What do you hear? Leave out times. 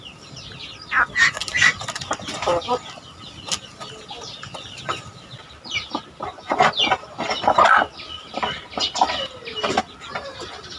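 Chickens clucking while they peck at feed in a plastic feeder tray. Their calls are mixed with many short, sharp clicks of beaks striking the plastic.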